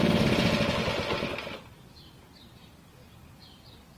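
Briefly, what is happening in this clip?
Baja mini bike's 196 cc single-cylinder engine running smoothly, growing louder as the bike rides closer.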